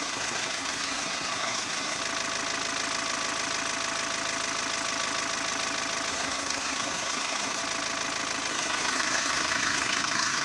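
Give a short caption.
Holden Colorado's 2.8-litre four-cylinder turbo diesel idling steadily, heard close up in the open engine bay.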